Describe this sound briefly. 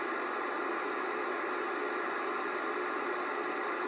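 CB radio receiver on AM putting out steady, loud static hiss, with no station coming through.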